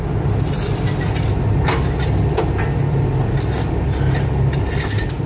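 Steady low rumble of a running engine, with a few sharp clinks of steel chain against steel formwork frames.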